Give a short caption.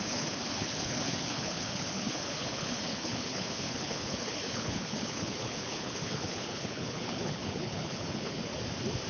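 Muddy floodwater of a river in spate rushing and churning down its channel, a loud steady noise of water.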